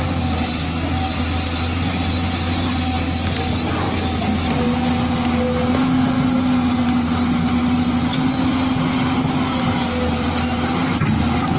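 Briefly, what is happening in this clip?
Remote-control toy excavator running as it digs soil.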